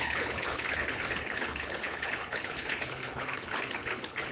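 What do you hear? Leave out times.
Audience applause, many hands clapping steadily.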